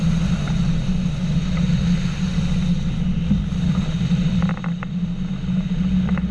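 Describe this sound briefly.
Engine and pusher propeller of a flying inflatable boat running steadily at a loud, even pitch.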